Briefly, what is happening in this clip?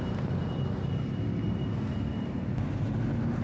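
A motor running steadily with a low hum.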